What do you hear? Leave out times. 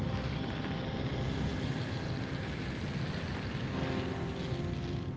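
A steady low droning rumble with a faint hiss above it, unchanging in level throughout.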